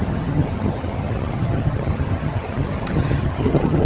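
Wind buffeting the microphone: a low, uneven rumble with a faint rustle above it.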